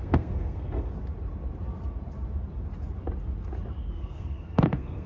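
Aerial fireworks shells bursting: several sharp bangs, two close together at the start, fainter ones after, and the loudest, a doubled bang, about five seconds in. Under them runs a steady low rumble.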